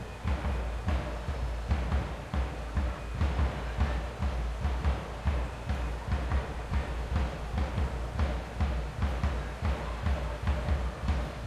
stere-atmo-schoeps-m-s-forest-drums
distant drums in Forrest